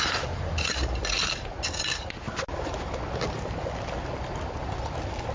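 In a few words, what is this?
digging tool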